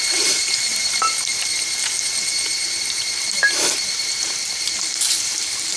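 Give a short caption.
Vegetables sizzling in a seasoned paella pan over a charcoal fire, a steady frying hiss with scattered pops and clicks. A steady high-pitched insect drone runs underneath.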